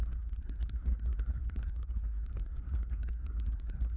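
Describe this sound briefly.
Cozy Mk4's rear-mounted piston engine and pusher propeller running steadily, heard from inside the cockpit as the plane taxis on the ground: a constant, loud, deep rumble.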